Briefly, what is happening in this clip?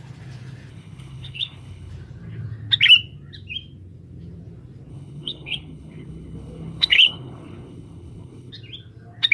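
Male sooty-headed bulbul (kutilang) calling.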